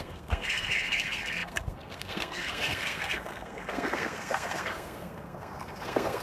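Bass splashing at the surface: a strike on a topwater frog, then the hooked fish thrashing and jumping near the boat in a string of uneven splashes.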